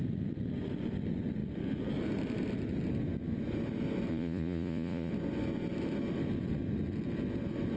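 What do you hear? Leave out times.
Finwing Penguin RC plane's electric motor and pusher propeller running in flight, heard from the camera mounted on the airframe, mixed with heavy wind rush over the microphone. A faint motor whine shifts in pitch now and then as the throttle changes.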